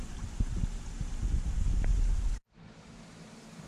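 Water sloshing and splashing in a shallow plastic tub as two young white sturgeon thrash, with a heavy low rumble and a few knocks. The thrashing shows the fish are badly agitated, which the keeper puts down to ammonia in their shipping water. The loud part cuts off suddenly about two-thirds through, leaving a much quieter steady water noise.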